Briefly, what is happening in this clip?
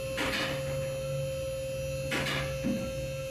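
Three or four short metallic clicks and scrapes from a rear disc brake caliper and pads being handled and pushed into place, over a steady electrical hum.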